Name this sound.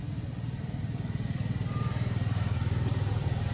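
engine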